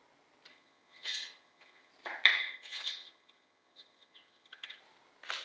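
Several short, light handling sounds from hand work, irregularly spaced, the loudest about two seconds in.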